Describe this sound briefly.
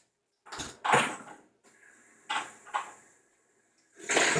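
Fidget spinners clacking against each other and the countertop as they are stacked into a tower, in about four short bursts of clatter with pauses between.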